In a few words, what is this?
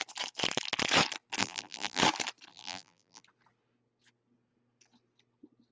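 foil wrapper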